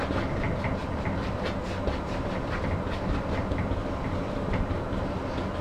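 Paintbrush dabbing and scrubbing oil paint onto a stretched canvas: quick, irregular soft taps over a steady low hum.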